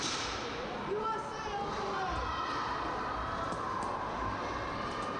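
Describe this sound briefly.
Ice hockey game in a rink: a steady din of spectators' and players' voices and calls, with a few sharp knocks of sticks and puck on the ice and boards.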